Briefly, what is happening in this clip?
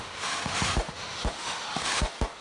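Fireworks display.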